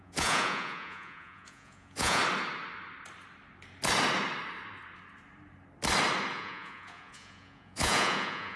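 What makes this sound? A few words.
air rifle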